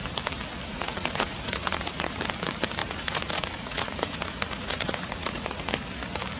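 Rain falling on a pond's surface: a steady hiss dotted with frequent sharp ticks.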